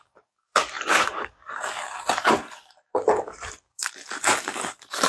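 A mailing envelope being slit with a small blade and torn open by hand, crinkling and tearing in irregular bursts.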